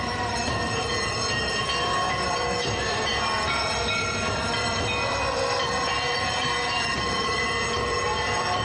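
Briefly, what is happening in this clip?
Temple bells and gongs ringing loudly and continuously for an aarti, a dense metallic clanging with steady ringing tones that does not let up.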